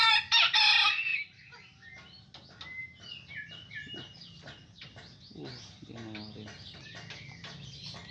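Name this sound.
rooster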